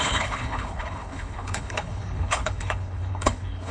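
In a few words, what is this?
pull starter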